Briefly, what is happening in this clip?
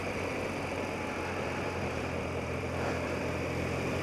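BMW motorcycle engine running steadily while riding, heard from the rider's seat with wind and road rush over it.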